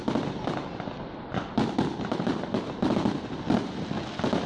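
Aerial firework shells bursting in a quick, irregular series of sharp bangs, sometimes several within a second.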